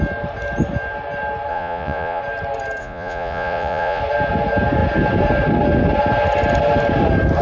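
An approaching train sounds one long multi-note whistle. A low rumble grows louder under it from about two and a half seconds in.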